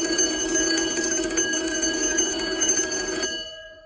Sound effects > Objects / House appliances
A large alarm clock ringing.